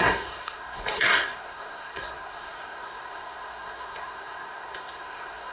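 A stainless steel colander full of plums set down on a wooden worktop with a clatter, followed about a second later by a second, sharper clatter and a small click; after that only a faint steady hum.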